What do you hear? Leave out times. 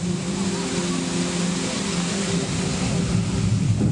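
Water-screen fountain spraying: a steady rush of water over a low motor hum.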